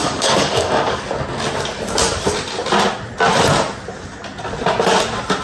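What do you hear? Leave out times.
Plastic Insta360 X3 camera accessories and their foam-lined box being handled as they are unpacked.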